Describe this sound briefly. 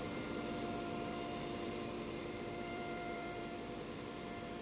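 Dual 9 kW tool-changer spindles of a CNC router running, over a steady machine hum. A whine glides up in pitch early on.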